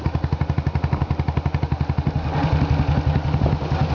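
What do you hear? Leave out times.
Royal Enfield single-cylinder motorcycle engine running under way with a rapid, even exhaust beat, heard from the saddle.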